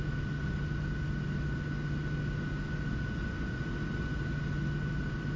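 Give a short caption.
Steady cabin noise of a Boeing 737-700 with its CFM56-7B engines running: a loud, even rumble with a steady high tone above it.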